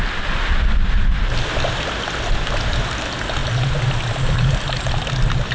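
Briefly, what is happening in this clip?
Wind buffeting an outdoor microphone.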